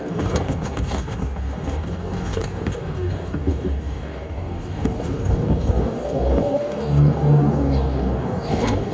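Club Car golf cart driving, with a steady low hum and a thin whine that rises in pitch about six seconds in and again near the end. Scattered clicks and rattles run through it.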